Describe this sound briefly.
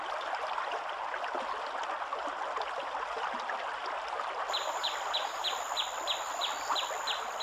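Steady rushing of river water, like a stream running over rapids.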